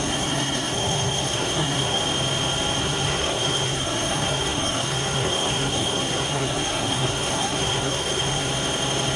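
Mazak CNC lathe spindle running steadily at speed with a workpiece in the chuck, a steady hum with a high whine over it.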